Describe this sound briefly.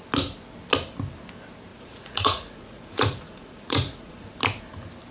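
Fingers poking and pressing into fluffy glue slime, making a string of short, sharp, wet pops and clicks.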